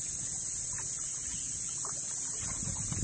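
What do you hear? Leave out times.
Water sloshing and lapping against the hull of a small outrigger boat as a man wading beside it pushes it along.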